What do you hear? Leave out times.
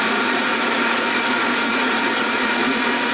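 Vitamix 5200 blender's 2-peak-horsepower motor blending frozen mango chunks, milk and sugar into sherbet.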